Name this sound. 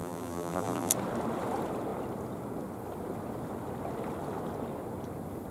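water lapping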